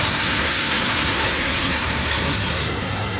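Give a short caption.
Buses and other road traffic in a city street.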